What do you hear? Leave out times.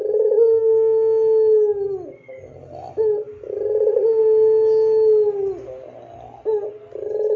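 Caged white Barbary (ringneck) dove of the puter pelung type cooing.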